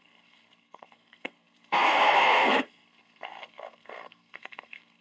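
Old police radio channel recording, played back at half speed, with a low steady hum and faint clicks. About two seconds in comes a loud burst of radio static lasting under a second, followed by faint broken crackles.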